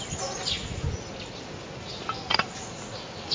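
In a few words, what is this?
insect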